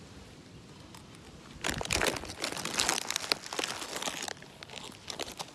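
Crinkling and crunching of pretzels and their plastic bag being handled, starting about two seconds in and thinning to scattered light clicks near the end.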